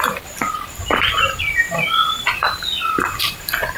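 Small birds chirping with short, quick rising and falling calls and a faint repeated high note, over scattered sharp crackles and snaps of footsteps on dry coconut fronds and stones.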